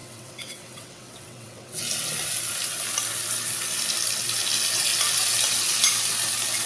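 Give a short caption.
Onions frying faintly in ghee and oil.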